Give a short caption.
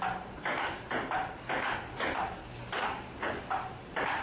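Table tennis rally: a plastic ball clicking off the paddles and the table in a quick, steady rhythm.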